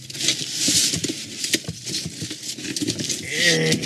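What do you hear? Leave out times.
Cardboard box being handled and opened: flaps rustling and scraping, with many small knocks and clicks.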